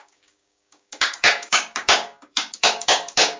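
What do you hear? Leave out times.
Small metal magnetic balls clicking and snapping together in rapid runs of sharp clacks, with short pauses between runs.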